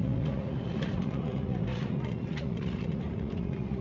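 MAN NL 273 T3 LPG city bus's gas engine idling steadily while the bus stands at a stop, a low even hum.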